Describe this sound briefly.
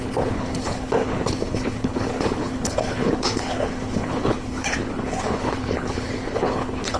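Close-up biting and chewing of powdery blended ice.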